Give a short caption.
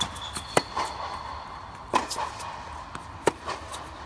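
Tennis baseline rally.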